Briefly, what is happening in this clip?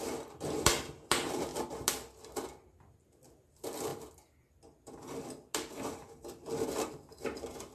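Broken slate pencil pieces clicking and clattering against one another and a wire-mesh strainer as they are stirred with a spoon while dry-roasting over a gas burner. The clatter comes in quick irregular runs.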